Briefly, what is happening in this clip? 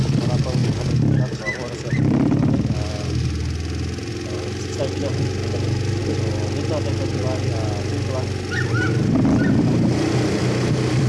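Motorcycle engine running steadily with road and wind noise, with a muffled voice over it.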